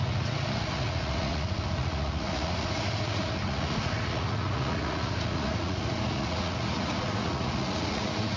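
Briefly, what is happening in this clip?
Diesel-electric locomotives of a loaded coal train running past close by: a steady, loud diesel engine drone over the rumble of the train.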